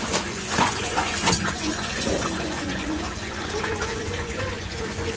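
Curry bubbling at a rolling boil in a kadai, with a few sharp knocks of a metal spatula against the pan, the loudest near the end.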